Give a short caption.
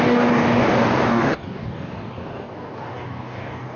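Heavy diesel trucks and road traffic passing on a city street.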